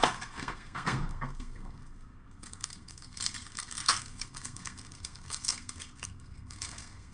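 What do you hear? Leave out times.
Hockey card packs being torn open, wrappers ripping and crinkling in irregular bursts, with cardboard box handling and a few sharp clicks.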